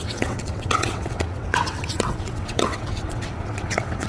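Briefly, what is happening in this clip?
Pickleball rally.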